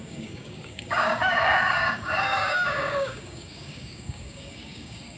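A rooster crowing once, about two seconds long, its last note falling in pitch.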